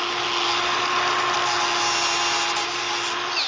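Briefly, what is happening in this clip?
Milwaukee M18 Fuel cordless angle grinder running against the face of a hardened 4140 steel anvil, a steady motor whine over the hiss of grinding, polishing the face to bright metal so the tempering colours can be seen.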